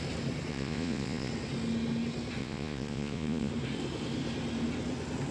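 Engine of a concrete pump machine running steadily, a continuous loud drone with a constant hum.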